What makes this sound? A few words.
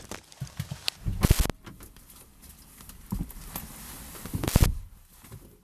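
car door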